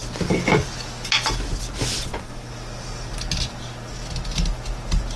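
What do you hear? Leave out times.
Carving knife cutting shavings from a wooden spoon blank by hand: irregular short cuts and scrapes of the blade through the wood, a few of them sharper and louder, over a low steady hum.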